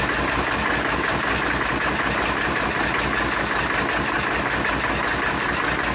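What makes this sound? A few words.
diesel engine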